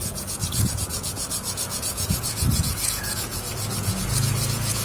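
A carbon motor brush being rubbed by hand on a sheet of sandpaper: soft, irregular scratchy rubbing strokes with a few louder scrapes. The oversized grinder/drill brush is being sanded down to fit a blender motor's brush holder.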